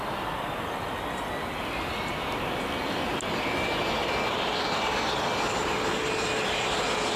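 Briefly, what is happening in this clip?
Twin turbofan engines of a Cessna 680A Citation Latitude business jet on landing approach: a steady rush with a high whine, growing louder as the jet nears.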